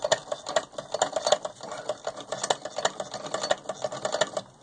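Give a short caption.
Shaw & Clark fat-pillar hand-crank chain stitch sewing machine, 1865 patent, running as its handwheel is turned by hand: a rapid mechanical clicking clatter from the needle bar and chain-stitch mechanism stitching fabric.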